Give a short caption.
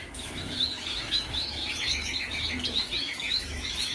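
Caged finches, Bengalese finches among them, chirping with many quick high calls.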